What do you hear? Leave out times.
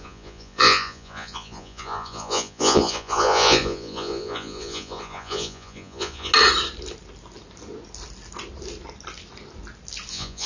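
Metal fork clinking and scraping on a ceramic plate, about a dozen sharp clinks spaced unevenly, with quieter chewing and mouth sounds between them as rice and curry are eaten.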